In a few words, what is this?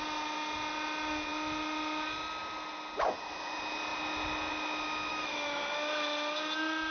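trim router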